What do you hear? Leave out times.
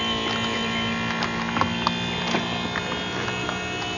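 Electric power soft top of a 2001 Porsche 911 Carrera Cabriolet (996) closing: a few light clicks.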